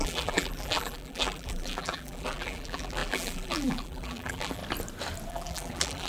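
Close-miked eating sounds: a bite of paneer butter masala with paratha being chewed, with many small wet mouth clicks and smacks.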